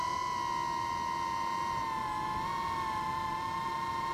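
DJI FPV drone's motors and propellers whining steadily in flight, two close pitches beating against each other and wavering slightly as the motor speeds shift.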